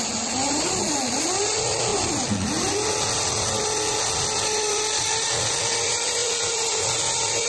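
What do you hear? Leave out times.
Electric drill boring into a concrete ceiling slab, its bit turning inside a plastic bottle taped on as a dust catcher. The motor's pitch rises and falls several times as the bit bites.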